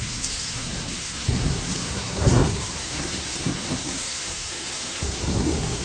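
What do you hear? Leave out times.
Thunderstorm: thunder rumbling and rolling continuously over steady rain.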